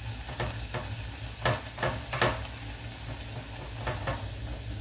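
Rice-flour vada deep-frying in hot coconut oil in a steel kadai: a steady sizzle over a low hum, with several short clicks and knocks against the pan, most of them in the first half.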